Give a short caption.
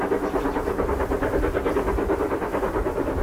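Two steam locomotives working hard up a gradient, their exhaust beats blending into a rapid, steady chuffing.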